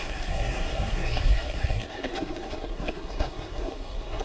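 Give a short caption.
Gravel bike's rear freewheel hub buzzing while coasting, stopping and starting in stretches as the rider pedals and freewheels. Under it, the tyres rumble over a rough, sandy trail and wind runs low on the microphone.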